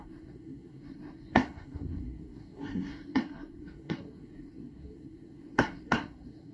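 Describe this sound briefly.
A kitchen knife cutting baklava dough in a metal baking tray.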